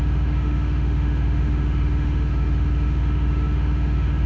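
Semi-truck diesel engine idling steadily, a low even hum heard from inside the cab.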